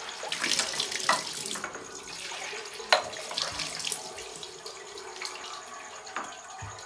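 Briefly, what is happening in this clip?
Milk poured in a steady stream from a plastic bucket into a stainless steel funnel over a steel milk can, pattering and splashing on the metal. A few sharp knocks of metal sound through it.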